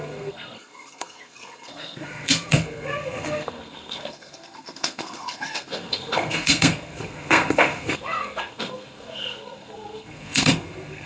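Homemade battery spot welder firing through copper electrode pens onto nickel strip: a handful of sharp snaps a few seconds apart, with a quick pair near the middle, and faint handling noise between them.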